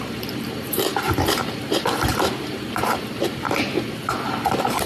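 A person chewing food close to the microphone: a run of faint, irregular wet clicks and smacks.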